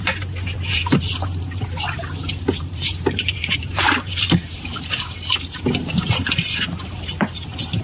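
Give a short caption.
Water dripping and splashing, with many irregular small clicks and taps, as a baited crab line is hauled up out of the river; a faint steady low hum runs underneath.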